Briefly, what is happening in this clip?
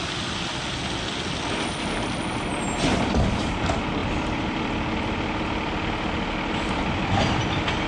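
Trucks on a wet road. A steady hiss of wet pavement and distant traffic gives way, after a sudden break, to a truck engine drawing closer, its hum and tyre hiss growing louder.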